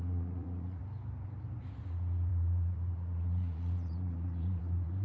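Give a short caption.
Car engine running close by: a steady low hum whose pitch drifts slowly up and down.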